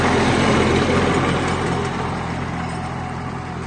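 Engine of a 20 HP three-cylinder mini tractor running steadily as the tractor passes close by and drives off, the sound fading as it moves away.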